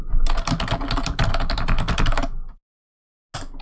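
Rapid typing on a computer keyboard: a dense run of keystrokes lasting about two seconds, then stopping.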